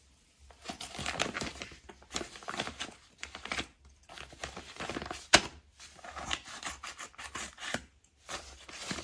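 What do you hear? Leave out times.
A brown paper package being torn open and crinkled by hand: irregular bursts of tearing and rustling paper with short pauses between them.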